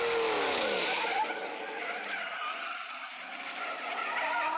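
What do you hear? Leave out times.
Chevrolet Silverado pickup doing donuts: engine revving hard with the rear tires squealing against the asphalt.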